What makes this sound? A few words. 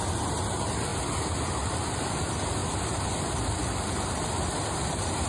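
ambient noise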